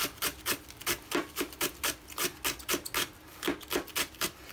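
Kitchen knife thinly slicing a Japanese long green onion on a plastic cutting board: a steady run of quick chopping strokes, about four a second.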